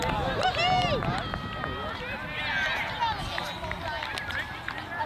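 Several voices of children and adults calling and shouting over one another across an open playing field, with scattered sharp clicks.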